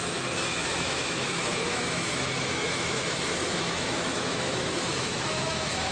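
Wide-body jet airliner's turbofan engines running as it taxis slowly past: a steady rush of noise with a faint high whine.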